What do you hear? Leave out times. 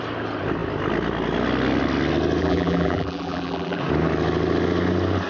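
Kenworth Texas bed truck's diesel engine pulling away through the gears. Its pitch climbs in each gear and drops at each of about five shifts.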